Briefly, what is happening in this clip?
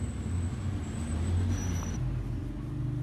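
Low, steady rumble of motor traffic, with a faint thin high whine over the first part.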